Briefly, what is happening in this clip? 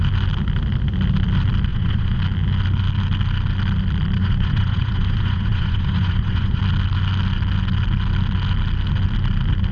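Ultralight aircraft engine and propeller running steadily in flight, a constant low drone, heard inside the cockpit with airflow noise.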